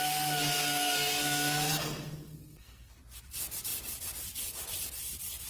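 Small air-powered orbital DA sander running against the car's sheet-metal rocker panel with a steady whine, shutting off about two seconds in. After a short pause, faint repeated scuffing strokes of a hand-held red Scotch-Brite pad rubbing the bare metal to prep it for primer.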